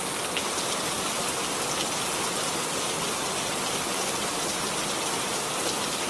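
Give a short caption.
Rain hitting a truck's windshield, heard from inside the cab while driving: a steady hiss with scattered sharp ticks of drops.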